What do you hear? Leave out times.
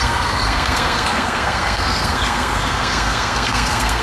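Light rain falling on pond water: a steady hiss over a low rumble, with small birds chirping now and then.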